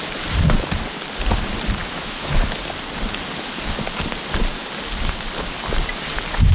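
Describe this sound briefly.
Hiker's footsteps through fallen leaf litter on a forest trail, with a wooden walking stick tapping and thudding the ground in an irregular rhythm.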